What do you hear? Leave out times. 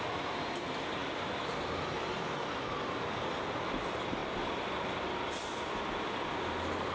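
NovaBus RTS-06 city bus with its Detroit Diesel Series 50 engine running as it drives off, under a loud, steady traffic rumble.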